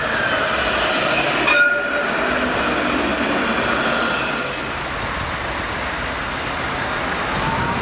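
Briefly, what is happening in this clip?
Alstom Citadis trams' electric traction drives whining over the rumble of steel wheels on rail.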